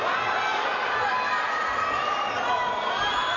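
Fight crowd shouting and cheering, many voices overlapping, loud and continuous.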